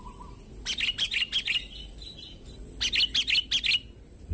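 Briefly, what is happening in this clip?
Sooty-headed bulbul giving sharp, rapid chirping calls in short clustered bursts, the calls a kutilang uses to challenge a rival.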